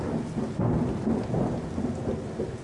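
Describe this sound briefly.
Thunderstorm: steady rain with three rolls of thunder, starting after a brief silence.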